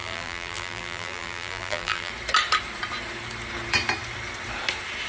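A metal measuring cup and a spatula tapping and scraping against a frying pan as mayonnaise is emptied into it, giving a handful of sharp clinks, mostly in pairs, from about one and a half seconds in. Under them a faint steady sizzle comes from the hot pan.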